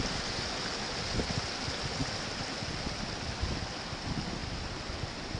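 Steady rushing hiss of a boiling sulfur hot spring: hot water and steam churning and running over rocks.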